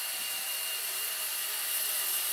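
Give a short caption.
Steady hiss of steam escaping from the standing narrow-gauge steam locomotive NM25.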